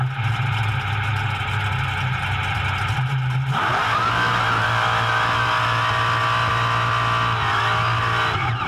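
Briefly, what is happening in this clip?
A 1200-horsepower mega mud truck's engine running hard at high throttle, heard from inside its roll-caged cab.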